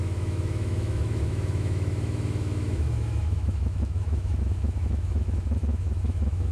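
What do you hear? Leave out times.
1968 Chevrolet C10 pickup's engine running while driving, heard from inside the cab.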